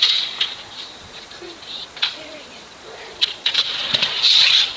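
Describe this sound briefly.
Kick scooter clacking and knocking on concrete ramps and coping: a string of sharp clicks and knocks.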